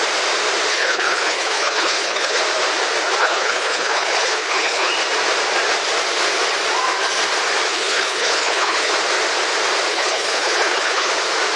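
Heavy rain on a large tent's canvas roof: a loud, steady hiss with no letup.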